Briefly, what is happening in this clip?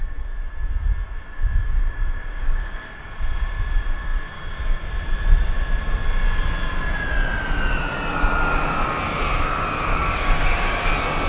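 Lockheed C-5 Galaxy's four turbofan engines whining as the jet comes in low and passes overhead. The high jet whine sinks in pitch, climbs again as the aircraft draws close.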